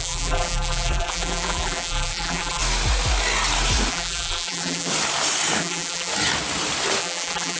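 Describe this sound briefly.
Crab halves frying in a wok with black beans and soy sauce, sizzling steadily while a spatula stirs and turns them, scraping and clicking against the pan many times.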